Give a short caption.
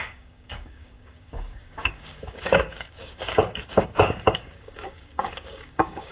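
Wooden rolling pin flattening seitan dough on a wooden board.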